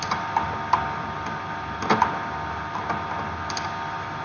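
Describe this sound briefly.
Irregular, scattered clicks from a computer mouse and keyboard, a few at a time, over a steady background hum.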